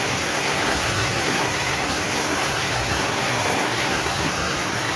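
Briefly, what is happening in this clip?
Heavy rain falling steadily, a loud even hiss with no breaks.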